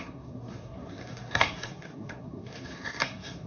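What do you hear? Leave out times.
A kitchen knife slicing a small green hot pepper on a plastic cutting board.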